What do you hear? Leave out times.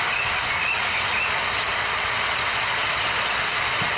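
Outdoor park ambience.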